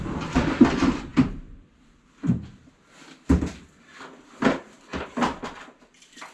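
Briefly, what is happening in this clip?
Stored belongings being rummaged through and handled.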